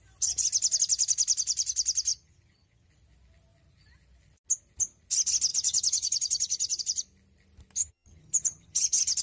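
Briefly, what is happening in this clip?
Male olive-backed sunbird singing.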